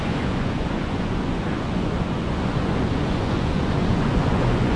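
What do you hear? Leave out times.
Waves breaking and washing on a beach, mixed with wind buffeting the microphone: a steady, rumbling noise that swells and eases a little.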